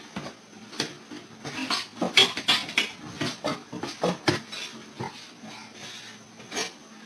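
A pet door's flap knocking and rattling against its frame as a cat squeezes through it, in a string of irregular clacks that are thickest in the middle and thin out to a couple of single knocks near the end.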